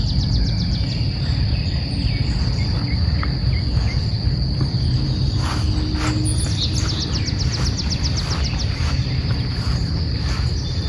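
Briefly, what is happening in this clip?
Insects trilling steadily on one high pitch over faint low outdoor background noise, with a few short high chirps.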